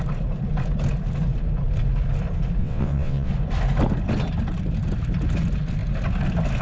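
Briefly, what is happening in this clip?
Motorcycle engine running at a steady cruise, with tyre and road noise and occasional knocks and rattles from bumps in the lane.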